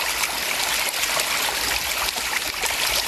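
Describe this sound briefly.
A dense mass of walking catfish (cá trê) thrashing in shallow water, a steady busy splashing and spattering.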